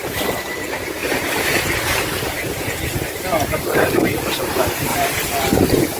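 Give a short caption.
Wind buffeting the microphone and water washing along the hull aboard a sailing ketch, with louder gusts now and then.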